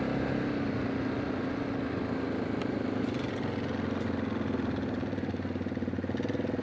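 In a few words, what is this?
ATV engine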